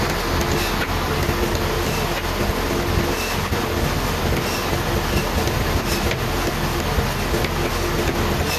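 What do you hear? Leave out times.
Large log band sawmill running.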